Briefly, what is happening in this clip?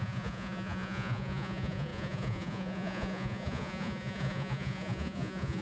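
A pack of youth ATVs racing, many small quad engines running together at full throttle, with the pitch rising and falling as riders accelerate and shift up the hill.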